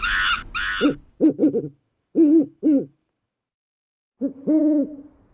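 Siamang gibbon calling with a run of loud, high, rising-and-falling whoops that stop about a second in. Deeper hooting calls follow in two groups with a short silence between them.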